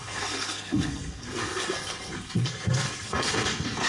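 Steps wading through shallow floodwater, the water sloshing and splashing with each stride, with a few heavy low thumps among the steps.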